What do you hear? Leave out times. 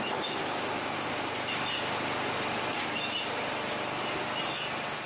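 Small engine running steadily to power a hydraulic log splitter, with scattered sharp cracks and knocks as rounds of wood split and the pieces fall onto the conveyor.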